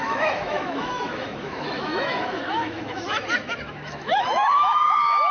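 Concert audience chattering in a large hall. About four seconds in, several fans break into long, held cheers together, the loudest part.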